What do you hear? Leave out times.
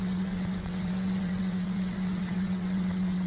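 Motorboat engine running steadily at speed, a strong even hum with rushing water and wind.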